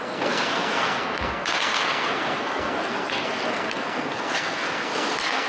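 Ice hockey play: skates scraping and carving across the ice, with several sharp clacks of sticks and puck and a few dull knocks.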